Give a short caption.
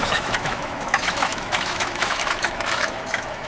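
Off-road vehicle's engine running at low speed, heard from inside the cab, as it crawls over a gravel and rock trail, with frequent clicks and knocks from the stones and rattles.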